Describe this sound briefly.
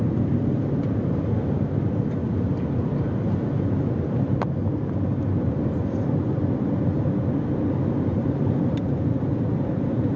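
Steady cabin noise inside a Boeing 787-9 airliner in flight: an even, low rumble of engines and rushing air, heard from a window seat over the wing.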